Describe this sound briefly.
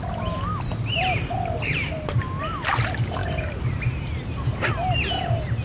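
Chickens and other birds calling again and again.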